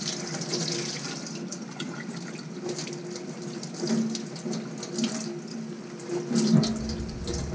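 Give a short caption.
Tap water running steadily into a sink as a foam air filter is washed out under it.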